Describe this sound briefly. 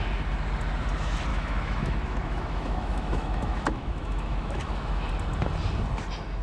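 Semi truck's diesel engine running steadily at idle, with a few sharp clicks and short metallic squeaks over it.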